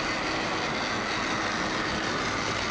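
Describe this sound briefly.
Heljan Class 17 Clayton model locomotive running along the track.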